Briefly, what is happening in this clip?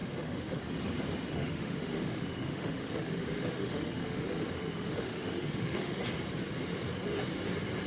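Freight train of empty flat wagons rolling steadily past, its wheels running on the rails.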